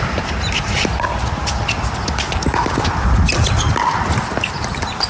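A pickleball rally: sharp pops of paddles striking the plastic ball, roughly one every second or so, the loudest right at the start, with lighter ticks in between.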